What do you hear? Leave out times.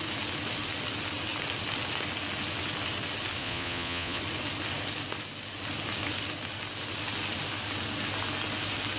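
Sliced onion, carrot, potato, okra and peppers sizzling steadily in hot oil in a frying pan, with a little water just added.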